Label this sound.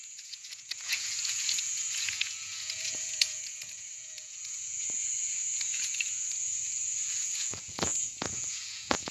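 twigs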